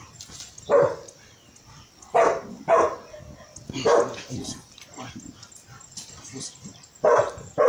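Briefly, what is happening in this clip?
A dog barking: six short, sharp barks, two of them in quick pairs.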